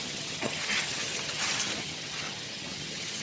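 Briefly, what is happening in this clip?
Leafy shrubs rustling and footsteps in flip-flops on sandy ground, over a steady hiss.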